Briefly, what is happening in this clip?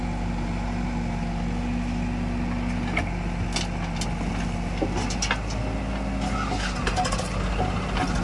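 Diesel engine of an Escorts Digmax backhoe loader running steadily beside a tractor, with dirt pouring from the bucket into a steel trailer. A few sharp knocks come through.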